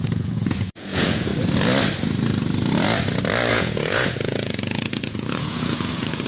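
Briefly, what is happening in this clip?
Dirt bike engines revving hard and unevenly under load, the throttle worked up and down as the bikes climb a slippery slope.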